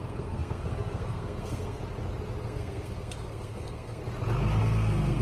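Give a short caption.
Diesel engines of earthmoving machinery running.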